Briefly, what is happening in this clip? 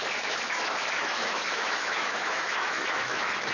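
Theatre audience applauding, with the cast on stage clapping along: steady, dense clapping.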